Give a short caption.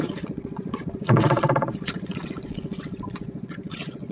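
Water sloshing and trickling against the hull of a wooden outrigger fishing boat under a faint steady hum.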